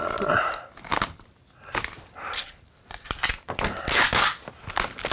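Utility knife cutting polyethylene vapor barrier and red sheathing tape, with the plastic crinkling and tape ripping off its roll. The loudest is a cluster of short scrapes between about three and four and a half seconds in.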